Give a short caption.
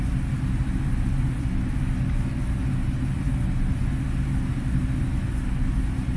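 Steady low hum and rumble of background room noise, unchanging, with no distinct events.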